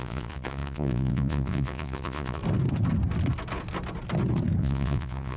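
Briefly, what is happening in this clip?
Rain on a Peugeot 408 heard from inside the cabin over a low engine and road hum, with the windshield wipers swishing across the glass.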